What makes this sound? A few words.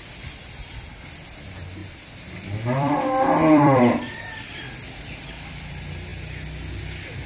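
cow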